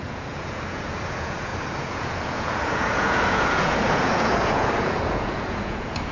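A vehicle passing close by: its tyre and road noise swells to a peak about three and a half seconds in and then fades away.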